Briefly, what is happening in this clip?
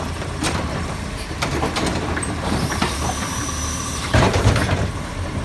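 Automated side-loader recycling truck at work: its diesel engine runs steadily while the hydraulic arm dumps and sets down carts with repeated clunks and bangs.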